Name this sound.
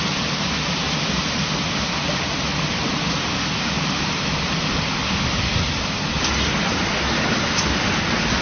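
waterwheel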